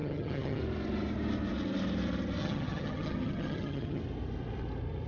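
Douglas C-47's twin radial piston engines droning as the plane makes a low flyby pass. The drone is loudest about two seconds in, then drops slightly in pitch as it passes and moves away.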